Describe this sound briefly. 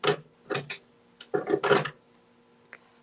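Scissors snipping off excess embroidery thread.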